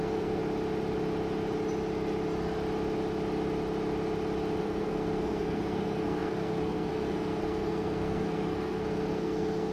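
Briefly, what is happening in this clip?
2018 Doosan Puma 2600 CNC lathe running with a steady hum at an even level, with a few short clicks as the tool turret indexes.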